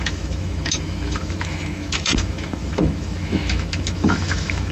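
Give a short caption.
Irregular metallic clicks and taps of a wrench being worked on a rusty terminal nut of a glow plug solenoid.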